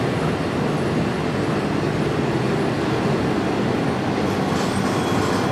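JR Hokkaido 721 series electric multiple unit departing close alongside, its motors and wheels running steadily on the rails as it picks up speed. A brief brighter hiss comes about five seconds in.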